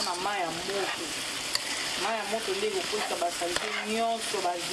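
Small fish and vegetables frying in a stainless steel pan, stirred with a spatula: a steady sizzle broken by scattered clicks and scrapes of the spatula against the pan. A wavering pitched sound, voice-like, bends up and down through it.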